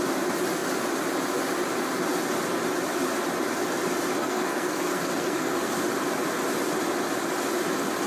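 Steady machine hum with a whooshing hiss over it, even and unchanging, like a ventilation fan running.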